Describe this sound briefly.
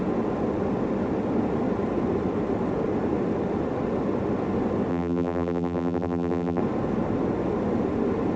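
A steady, even rumbling background noise with no distinct strokes or rhythm.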